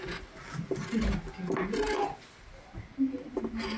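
Crayon rubbing on paper in short, irregular strokes while a picture is coloured in, with a brief quieter pause a little past the middle.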